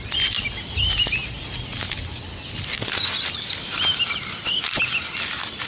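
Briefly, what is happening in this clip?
Giraffe vocalisations.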